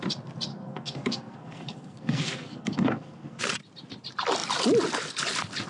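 A hooked fish splashing at the surface beside a kayak as it is played to the net: several splashes, the biggest and longest about four and a half seconds in. Small sharp ticks come in between.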